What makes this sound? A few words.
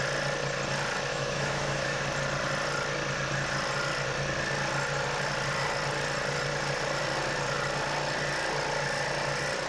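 reciprocating saw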